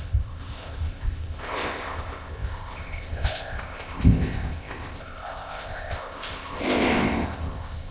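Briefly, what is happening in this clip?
Steady high-pitched insect chirring, a fast even pulsing, over a low background rumble, with a couple of faint soft swells of movement noise.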